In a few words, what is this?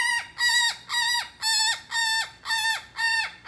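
woodpecker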